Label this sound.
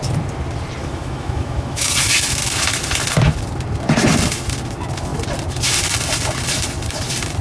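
frying food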